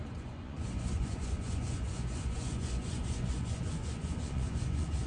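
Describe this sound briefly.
Small paint roller rolling shellac-based primer onto wood furniture.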